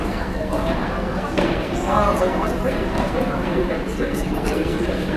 A trial of the now discontinued Sennheiser Ambeo Smart Headsets. I acquired these on Amazon for a very low price. They are not great. They have an intermittent crackle on the right channel and all the features except record are missing on my iphone 6s. For dynamic omnis the mics are not bad. Listen with headphones and see what you think.